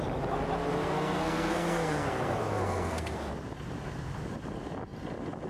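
An engine passing by: its pitch climbs over the first two seconds, then drops, and it fades into a steady rush of noise.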